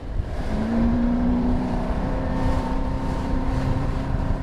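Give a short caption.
Bass boat running fast over choppy water, with heavy wind buffeting on the microphone.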